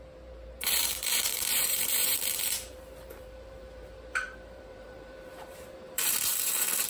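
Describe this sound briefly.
MIG welding arc crackling on steel in two short tack welds.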